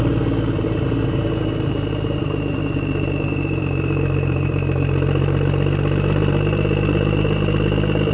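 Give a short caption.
Radio-controlled Bruder Claas Axion 950 toy tractor driving: a diesel tractor engine sound that rises and falls in pitch, over the thin high whine of its electric drive motor.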